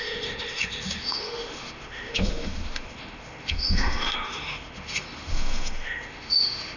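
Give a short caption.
Small Occ Tools carving knife slicing and paring wood from a bark-covered stick in short, irregular scraping cuts, with a few dull knocks as the stick is handled. Small birds chirp in the background.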